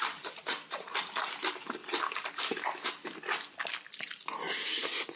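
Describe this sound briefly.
Close-miked eating: wet chewing and slurping of mouthfuls of spicy braised kimchi with beef large intestine and rice, with the wooden spoon knocking and scraping on the dishes now and then.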